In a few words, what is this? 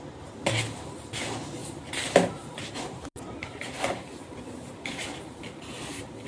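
hand mixing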